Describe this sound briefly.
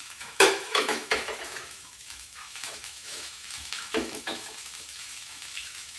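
Eating at a table: scattered sharp clicks and scrapes of chopsticks on a plate and an electric griddle, with chewing, over a faint steady sizzle from the griddle.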